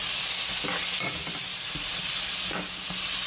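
Diced sweet potatoes sizzling in avocado oil in a metal pot as they are stirred, with a few sharp clinks of metal tongs against the pot.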